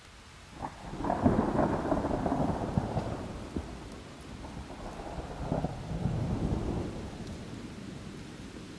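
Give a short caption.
Rain falling.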